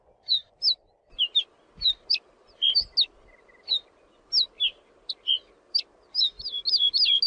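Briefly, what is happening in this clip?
Ortolan bunting calling.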